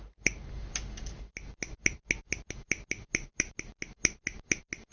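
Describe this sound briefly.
DSPIAE 3.0 ultra-thin single-blade hobby nipper snipping plastic model-kit parts off their sprue gates.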